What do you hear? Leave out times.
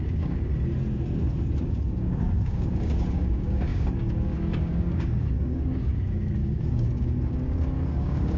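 Rally car engine heard from inside the cabin, revving up and falling back again and again as it is driven hard along an icy gravel stage, with a steady rush of tyre and road noise and scattered clicks of stones and ice on the car.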